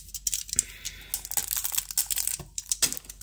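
Hands rustling and crinkling plastic-wrapped packaging and paper inside a cardboard box while lifting out a small shrink-wrapped package: an irregular run of short crackles and rustles.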